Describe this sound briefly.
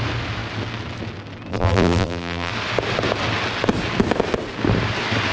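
Fireworks display: rapid, dense crackling and popping from fountains and small shells fired low over the water.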